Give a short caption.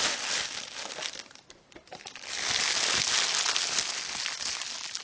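Clear plastic bag crinkling as it is pulled off a small plastic Super Mario question block lamp.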